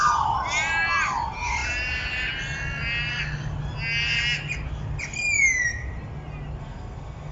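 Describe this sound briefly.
Birds calling.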